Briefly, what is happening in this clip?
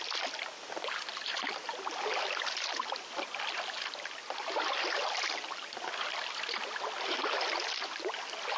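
Kayak paddle strokes.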